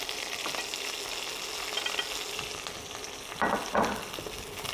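Sliced green onion, garlic and ginger sizzling steadily in hot oil in a wok, a little past the middle broken by two sharp knocks of a utensil against the pan.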